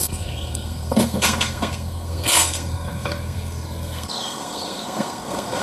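A few sharp knocks, the loudest about two and a half seconds in, over a low steady hum that stops abruptly about four seconds in.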